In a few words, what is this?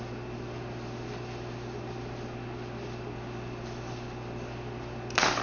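cocktail shaker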